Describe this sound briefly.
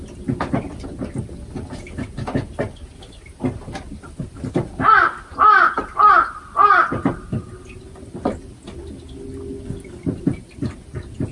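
Hen clucking: a run of short, soft clucks.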